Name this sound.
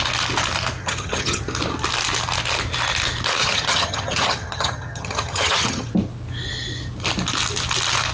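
wrapper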